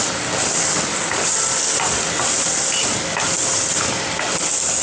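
Garlic cloves, dried red chillies and panch phoron whole spices sizzling in hot mustard oil in a non-stick pan. A wooden spatula stirs them, with a few light taps against the pan.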